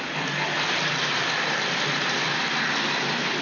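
Tri-ang Hornby TC Pacific 00-scale model locomotive running along the track with its coaches: a steady whirring, hissing mechanical noise from its motor and wheels on the rails.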